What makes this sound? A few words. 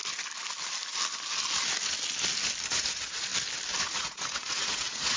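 plastic bag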